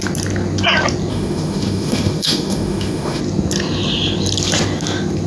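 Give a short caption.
Close-up mouth sounds of someone eating ripe mango slices: soft chewing with scattered wet smacks and clicks.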